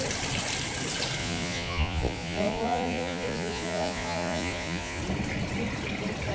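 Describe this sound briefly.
Heavy rain pouring down in a steady, dense hiss.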